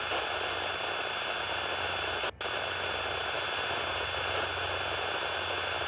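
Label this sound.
hiss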